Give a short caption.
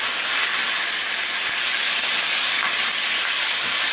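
Pork chops and garlic sizzling steadily in hot olive oil in a frying pan. A few light knocks.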